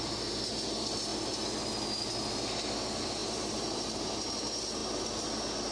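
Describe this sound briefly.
Steady, loud machine drone with a high-pitched whine that wavers slightly in pitch over a low hum, typical of ventilation blowers and welding power sources.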